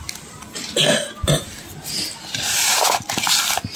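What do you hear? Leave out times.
Fingers squeezing and crumbling kerosene-dampened naphthalene (mothball) powder in a bowl: irregular crunching and scrunching.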